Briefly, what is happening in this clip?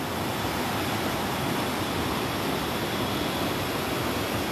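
Strong whitewater rapids of a rocky stream rushing steadily over boulders, a dense, even roar of water.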